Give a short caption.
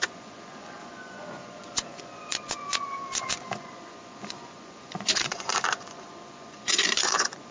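Small hardwood blocks being set down and shifted on a plywood board.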